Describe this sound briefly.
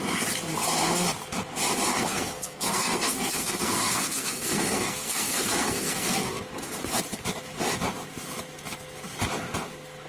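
Irregular rustling and crunching as dead geese are picked up and laid out on the snow, in uneven bursts with no steady tone.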